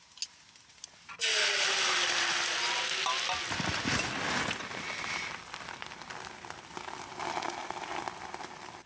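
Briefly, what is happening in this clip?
Fried rice sizzling in a frying pan, stirred and scraped with a spatula in lots of small clicks.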